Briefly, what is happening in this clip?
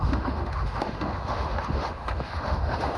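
A crowd of live carp thrashing in a net in shallow water, with continual splashing and sloshing broken by many quick slaps of tails and bodies, over a low rumble.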